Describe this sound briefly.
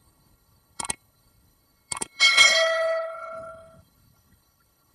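A few sharp metallic knocks.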